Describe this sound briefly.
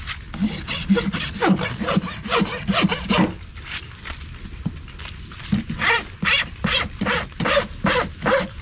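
Farrier's hoof rasp being drawn back and forth across the bottom of a horse's hoof, rasping down the hoof wall and sole.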